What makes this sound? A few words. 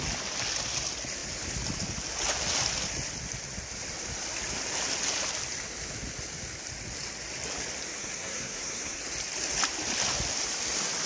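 waves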